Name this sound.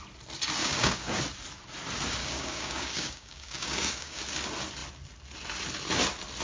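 plastic wrap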